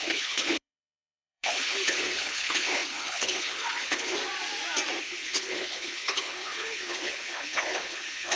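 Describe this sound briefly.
Potatoes frying in a pan over an open fire: a steady sizzle with frequent sharp crackles and spits.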